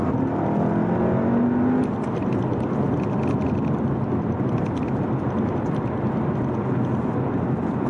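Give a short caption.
Cabin sound of a Skoda Superb's 2.0-litre turbocharged four-cylinder on the move. Steady engine and road noise at speed gives way to quieter cruising.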